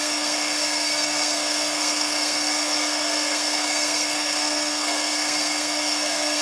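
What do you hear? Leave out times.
Tiptopcnc 1325 CNC router spindle spinning at high speed, its V-shaped engraving bit cutting into MDF board. A steady high whine over a lower hum.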